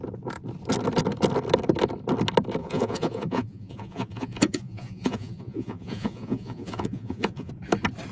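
Socket ratchet clicking rapidly in bursts, with metal clinks of an 11 mm socket on the nut of a car battery's negative terminal as it is loosened to disconnect the battery.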